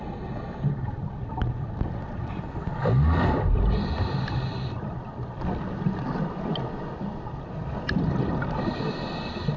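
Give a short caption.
Underwater scuba breathing through a regulator.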